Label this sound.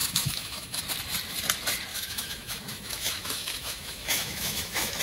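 leaves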